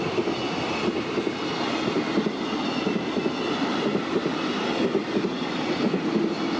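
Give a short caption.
Electric freight locomotive approaching and passing at speed, a tone from it falling in pitch as it goes by. A long train of container wagons follows, rumbling and clacking steadily over the rail joints.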